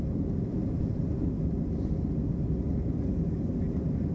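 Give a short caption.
Jet engines of an Airbus airliner at takeoff thrust during the takeoff roll, heard from inside the cabin: a loud, steady rumble.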